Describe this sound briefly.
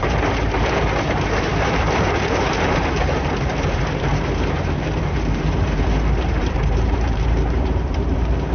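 Rain pelting the roof and windscreen of a Ford Ranger pickup, heard from inside the cab while it drives, over the low hum of the engine and road.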